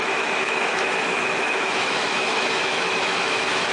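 Steady background hum and hiss with a faint high whine, unchanging throughout, with a few faint ticks in the first couple of seconds.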